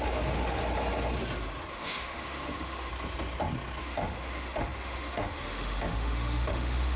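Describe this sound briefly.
Rear-loader garbage truck running its engine at raised revs to work the hydraulic compactor: a loud steady rumble.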